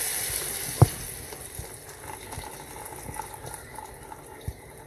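Egg and chana dal batter poured into hot ghee in a saucepan, sizzling loudly at first and dying down to a faint hiss. A single sharp knock about a second in.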